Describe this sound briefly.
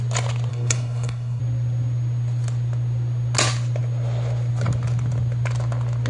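Hands handling a small plastic feature phone, the iKU V100.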